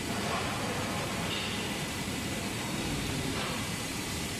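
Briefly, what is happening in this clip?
Cap strip slitting machines for car tyres running together: a steady mechanical hiss and hum with a faint, steady high-pitched whine.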